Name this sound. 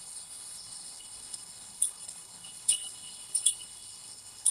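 computer mouse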